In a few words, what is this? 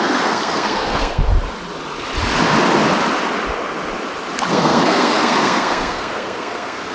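ocean waves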